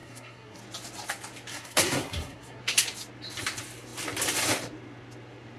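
Refrigerator freezer door opened and frozen groceries put in: a knock about two seconds in, a few clicks, then rustling of packaging, over a faint steady low hum.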